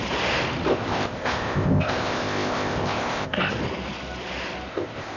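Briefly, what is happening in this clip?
A continuous, fairly loud rushing hiss spread across the whole range of pitch, broken by a few brief dips.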